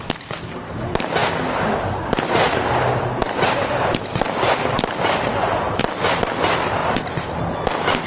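Fireworks firing tailed shots one after another that burst into small star bursts. About a dozen sharp bangs come roughly once a second, sometimes two close together, over a steady hiss.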